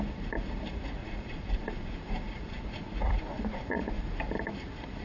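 Kayak paddling on flat water: short splashes and drips as the paddle blades dip and lift, in a pair just after the start, a couple more near two seconds, and a cluster around four to four and a half seconds.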